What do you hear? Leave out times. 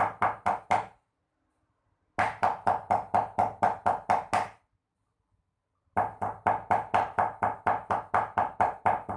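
Meat cleaver mincing raw pork on a round wooden chopping block for laab.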